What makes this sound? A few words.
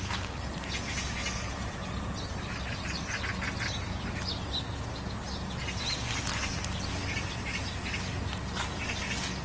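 bird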